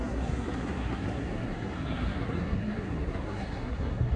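Outdoor ambience of a city square: a steady low rumble with a fainter, even hubbub above it and no distinct events.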